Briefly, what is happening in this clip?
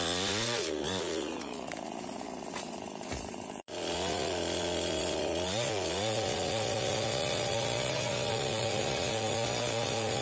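Small two-stroke New Paxton chainsaw running, its engine speed rising and falling again and again.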